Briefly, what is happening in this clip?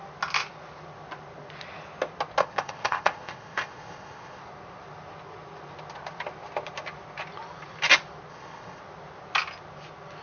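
Small screws and a screwdriver clicking and clinking against the PS5's metal shield plate and plastic case as screws are taken out and handled.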